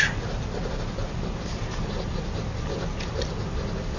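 Writing by hand on paper: short, faint scratchy strokes as block capitals are printed, over a steady low room hum.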